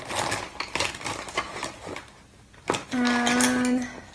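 Rustling and light clicking of pens and pencils being rummaged through in search of an eraser pen. About three seconds in, a person's voice holds a steady "mmm" for about a second.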